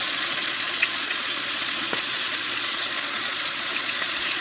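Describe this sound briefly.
Chicken breast searing in a cast iron skillet on a camp stove: a steady sizzle.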